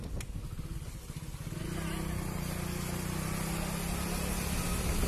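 Motorcycle engine running at low speed, an uneven low putter that settles into a steady hum about one and a half seconds in.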